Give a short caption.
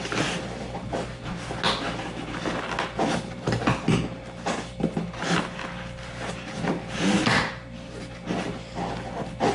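Packaging being handled on a tabletop: scattered knocks, taps and rustles of cardboard and plastic.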